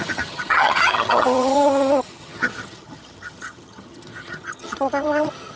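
Poultry calling: a loud, drawn-out call about a second in that lasts around a second and a half, a shorter call near the end, and short faint calls in between.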